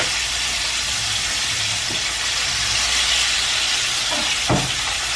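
Butter sizzling steadily in a hot frying pan. Two sharp clicks sound over it, one at the start and one near the end.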